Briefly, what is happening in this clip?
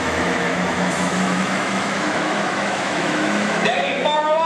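Stock semi truck's diesel engine pulling a sled at full throttle, a loud steady drone that holds one pitch.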